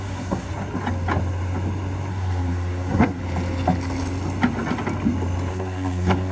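Cat 385C excavator's C18 diesel engine running with a steady low drone, while its hydraulic hammer works the rocky ground with irregular sharp knocks, the loudest about three seconds in.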